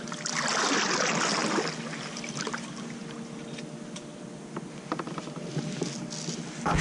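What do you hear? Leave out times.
Kayak being paddled through flooded brush: paddle strokes and water moving along the hull.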